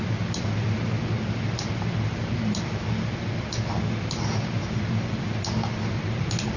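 Computer mouse clicking, single sharp clicks scattered irregularly about a second apart, over a faint low hum.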